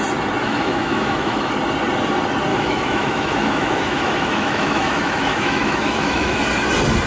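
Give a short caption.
Southern Railway Schools class three-cylinder 4-4-0 steam locomotive No. 30925 Cheltenham pulling away with its train.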